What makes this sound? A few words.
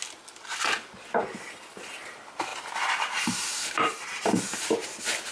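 sandpaper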